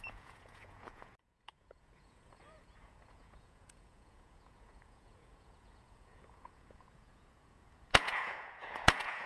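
Two shots from a 12-gauge Remington Versamax semi-automatic shotgun about a second apart, each a sharp crack with a short trailing echo.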